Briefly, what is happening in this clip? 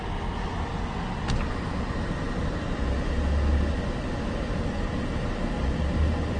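Steady road and engine noise heard inside the rear cabin of a moving limousine.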